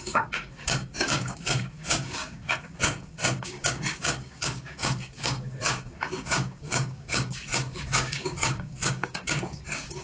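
Small hammer tapping a metal punch against a wooden board, a steady run of sharp metallic taps about two to three a second, stamping a scalloped border of notches into the wood. The taps grow weaker and sparser near the end.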